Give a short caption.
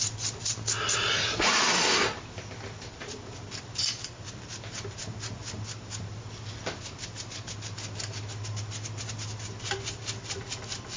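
Rapid, repeated scrubbing and scraping strokes as old grime is cleaned off a vintage record changer's idler wheel and motor parts. A few louder short rushes of noise break in.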